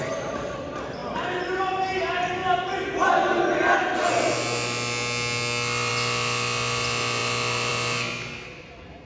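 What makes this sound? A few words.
buzzer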